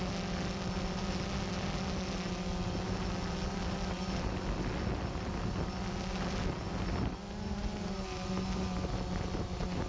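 Quadcopter drone's motors and propellers running with a steady hum, heard from the camera on board, with a brief dip and a change in pitch about six and a half seconds in.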